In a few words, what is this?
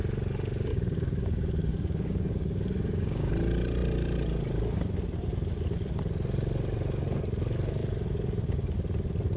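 ATV engine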